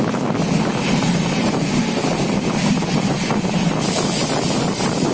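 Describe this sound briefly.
Passenger express train running at speed: a steady rumble of wheels on the rails, with wind buffeting the microphone at the open window.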